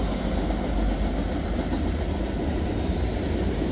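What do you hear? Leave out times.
BNSF freight train led by three EMD SD70ACe diesel-electric locomotives, with two-stroke diesel engines, approaching and passing.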